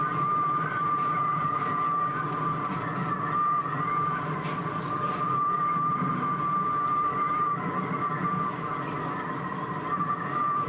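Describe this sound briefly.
Düsseldorf Airport SkyTrain suspended monorail running at steady speed along its overhead track, heard from inside the car: a steady high whine that wavers slightly in pitch, over a low rumble from the running gear.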